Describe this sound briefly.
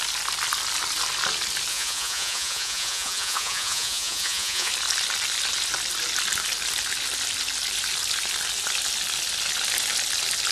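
Breaded fish fingers deep-frying in hot oil: a steady sizzle peppered with many small crackling pops.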